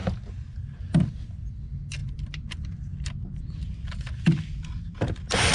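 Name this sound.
impact driver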